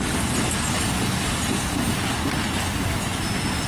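Indonesian-built PT INKA broad-gauge passenger coaches rolling away along the track: a steady rumble of wheels on rail, with a few faint clicks.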